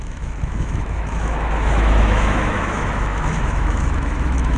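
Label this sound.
car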